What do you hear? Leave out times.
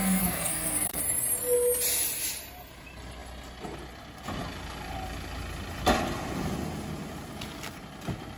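A 1996 Volvo WXLL garbage truck with an Amrep side-loader body approaches, its diesel engine growing louder as it nears.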